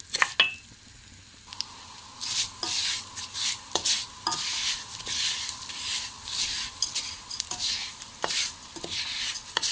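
Bulgur and vermicelli sizzling in butter and oil in a steel pot as they toast, stirred with a wooden spoon: a scraping sizzle with each of many repeated strokes, and now and then a sharp knock of the spoon against the pot.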